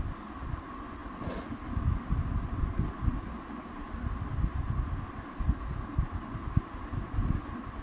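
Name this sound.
handling noise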